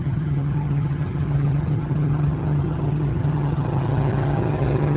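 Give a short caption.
Steady outdoor background.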